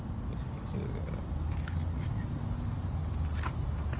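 Low, steady rumble of handling noise on a hand-held phone microphone, with a few faint clicks.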